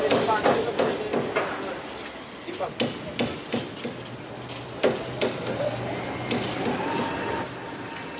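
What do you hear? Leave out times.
Building-site sounds.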